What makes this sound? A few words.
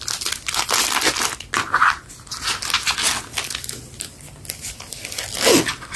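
plastic wrapper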